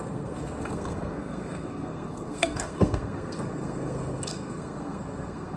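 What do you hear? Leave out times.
Soft chewing of a potato croquette, with a few light clicks of a fork on a plate.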